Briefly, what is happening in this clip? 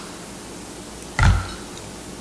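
Sauce bottles squeezed and poured into a small glass bowl.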